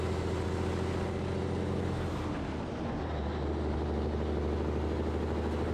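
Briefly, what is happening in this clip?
Caterpillar diesel of a Peterbilt 362 cabover semi running under load at road speed, a steady deep engine note.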